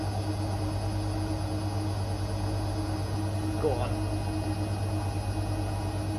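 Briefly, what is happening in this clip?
Bendix front-loading washing machine on its 1000 rpm final spin with an unbalanced load: a steady motor hum and drum whir.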